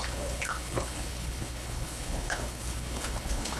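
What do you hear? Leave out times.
A Treeing Walker Coonhound chewing a Skittle and smacking its lips as it takes the candy from a hand.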